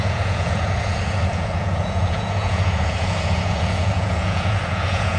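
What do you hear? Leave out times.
Diesel dump truck engine running steadily while the raised bed tips out a load of rock and soil.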